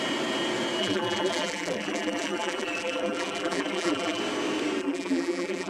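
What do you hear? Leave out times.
Hoover Platinum lightweight bagged upright vacuum cleaner running steadily on carpet.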